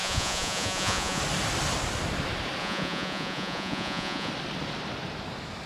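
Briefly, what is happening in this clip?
Surf breaking and washing over a shingle beach in a light swell, rising and falling as each wave comes in, with gusty wind buffeting the microphone.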